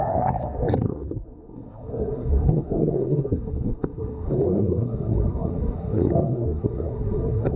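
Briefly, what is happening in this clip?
Muffled underwater water noise picked up by a submerged camera: gurgling and rushing water dulled to a low rumble.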